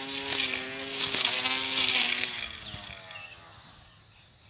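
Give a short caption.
Portable electric lawn mower's motor running with a steady pitched whine that wavers as it cuts.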